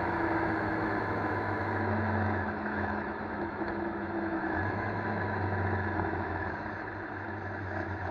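KTM 1190 Adventure's V-twin engine running steadily at low speed, with wind and road noise over it, slowly getting quieter. The sound cuts off suddenly near the end.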